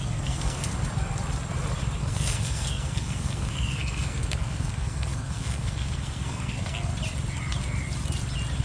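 Goats browsing on a leafy shrub: faint rustling of leaves and small clicks and snaps of stems being pulled and chewed, over a steady low rumble.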